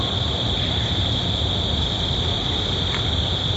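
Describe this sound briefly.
Outdoor garden ambience: a steady high insect drone like crickets, with short chirping calls in two spells, over a low steady rumble.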